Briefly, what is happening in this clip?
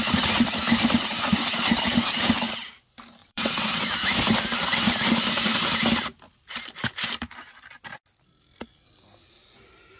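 Power drill spinning a paddle mixer through wet mortar in a plastic 5-gallon bucket.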